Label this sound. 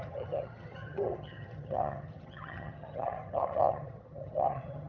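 dog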